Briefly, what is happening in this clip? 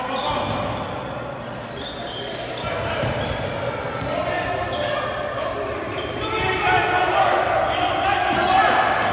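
Basketball game sound echoing in a gym hall: a basketball dribbled and bouncing on the hardwood court, with players and spectators calling out.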